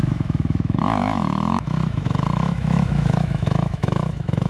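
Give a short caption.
Dirt bike engine running hard as the bike is ridden.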